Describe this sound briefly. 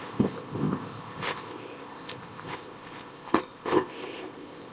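A steady, high-pitched insect trill, like a cricket's, runs without a break.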